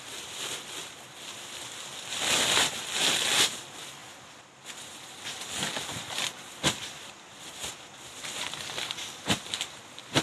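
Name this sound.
plastic sack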